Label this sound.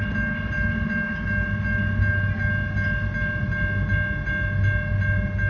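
train horn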